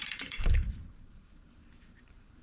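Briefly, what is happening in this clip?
Torque wrench with a crowfoot adapter being worked on an adjustable ball joint's adjuster to set its 10 ft-lb preload.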